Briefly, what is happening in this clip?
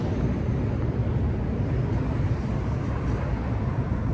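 Urban traffic noise.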